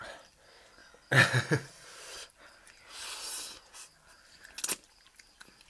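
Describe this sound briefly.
A person coughing from the burn of spicy noodles.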